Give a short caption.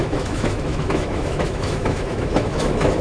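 Grand Canyon Railway train rolling along behind steam locomotive 4960: wheels clicking and clattering on the rails and the cars clanking over a steady low rumble.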